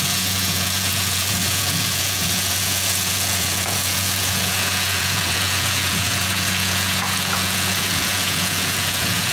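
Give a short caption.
Chopped poi (Malabar spinach) greens sizzling as they hit hot oil and fried spice masala in a kadhai, with a steady low hum underneath and a few light clicks.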